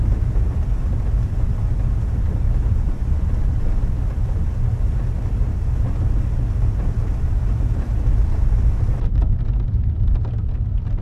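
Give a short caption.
Heavy rain on a car's windshield and roof, heard from inside the cabin over a steady low rumble.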